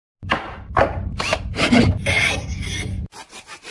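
A hand tool scraping back and forth through wood. It opens with two sharp strokes and a few longer ones, then a little past three seconds in it changes to quick, even strokes at about five a second.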